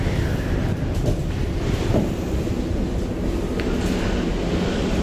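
Ngong Ping 360 gondola cable car heard from inside its cabin while it climbs: a steady rumble with a few light clicks.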